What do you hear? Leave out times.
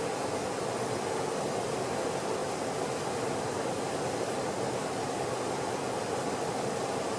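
Mountain creek rushing through rapids and small cascades over rock ledges: a steady, unbroken rush of white water.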